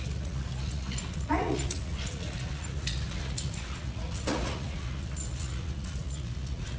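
Small dog whimpering briefly twice, about one and a half seconds in and again more faintly around four and a half seconds, with light clicks, over a steady low rumble.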